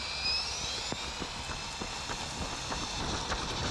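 Electric motor of a motorized LEGO Technic Batcycle whining as it drives the rear wheel: its pitch rises in the first second as the bike speeds up, then holds steady. Scattered sharp clicks and a low rumble run underneath.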